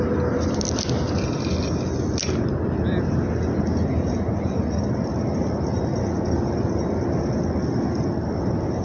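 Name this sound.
background noise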